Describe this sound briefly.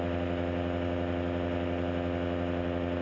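Paramotor engine and propeller running steadily in flight.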